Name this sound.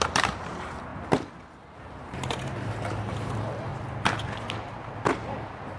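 inline skates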